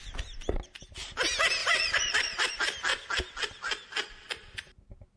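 Hearty laughter in two bouts: a quick run of 'ha-ha' bursts that stops about five seconds in.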